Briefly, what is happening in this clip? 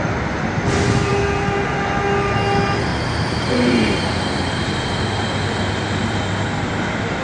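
Steady loud engine and street noise.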